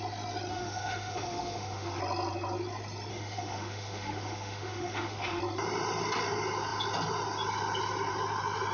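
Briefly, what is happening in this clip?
JCB 3DX backhoe loader's diesel engine running steadily under working load as its bucket dumps soil into a tractor trolley, with scraping and rattling.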